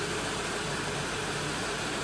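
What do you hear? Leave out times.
Continuous biomass carbonization plant machinery running: a steady rushing noise.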